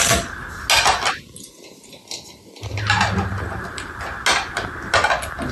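Small plastic game cubes clicking and tapping against each other as they are picked up, turned and set into place: light, scattered clicks, with a second or so of near silence about a second in.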